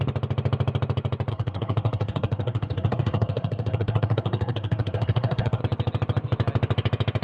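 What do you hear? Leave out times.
Small engine of a motorized outrigger boat running steadily at cruising speed.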